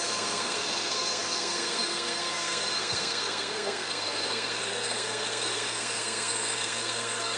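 Handheld leaf blower running steadily, a high whine over rushing air, as it blows a swarm of honeybees off a man's body.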